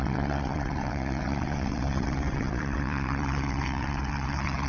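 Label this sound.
helicopter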